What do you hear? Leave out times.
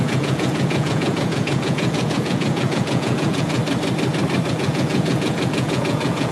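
Small fishing boat's engine running steadily with a rapid, even knock as the pot hauler winches in the line of a lobster pot.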